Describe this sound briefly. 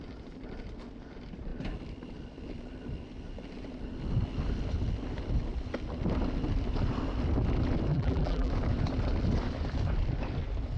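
Mountain bike riding along a dirt trail: tyres rolling and the bike knocking and rattling over roots and rocks, with wind on the microphone.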